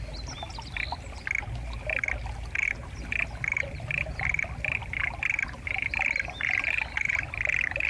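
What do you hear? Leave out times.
A chorus of frogs in flooded rice paddies, which the recordist takes mainly for black-spotted pond frogs (tonosama-gaeru). The frogs are starting up again.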